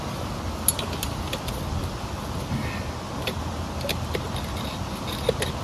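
Scattered light metallic clicks and clinks of a steel beaver trap and its chain being handled and worked loose, over a low steady rumble.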